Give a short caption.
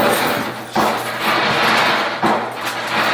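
Recorded gunfire played loud through a Bluetooth speaker: repeated sharp bangs with a rush of noise between them.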